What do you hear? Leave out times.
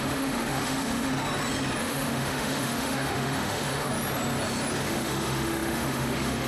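Machinery of an onion ring production line running steadily: a loud, even mechanical drone with a constant low hum beneath it.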